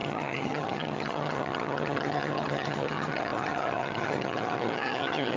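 Overlapping, indistinct voices of soccer players and spectators calling out during play, with the calls growing louder and more frequent near the end.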